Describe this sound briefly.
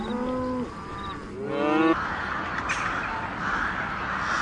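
Cattle mooing, several overlapping calls, the last one rising and the loudest.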